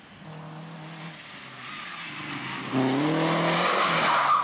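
Rally car engine under hard throttle, revs climbing. It grows much louder about three seconds in, with tyre noise over the engine.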